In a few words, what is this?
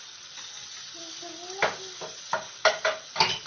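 dishes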